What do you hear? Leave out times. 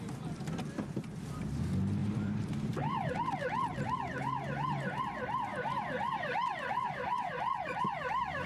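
Police siren in fast yelp mode.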